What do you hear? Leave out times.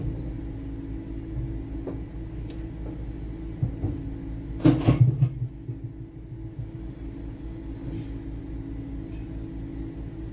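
A motor vehicle's engine running with a steady low hum, with a handful of sharp knocks and thumps scattered through it.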